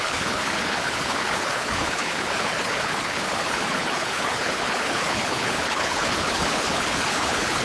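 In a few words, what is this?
stream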